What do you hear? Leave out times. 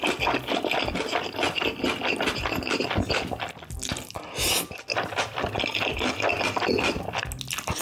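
Close-miked eating: wet chewing and slurping of spicy cold noodles mixed with raw beef.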